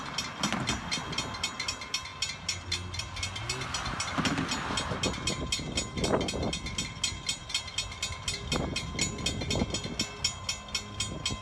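Railroad grade-crossing warning bell ringing in a rapid, even series of strokes while the crossing gates come down, signalling an approaching train.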